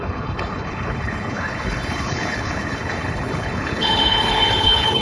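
Tata Starbus minibus driving past close by, its engine and tyres running steadily, with a horn sounding for about a second near the end.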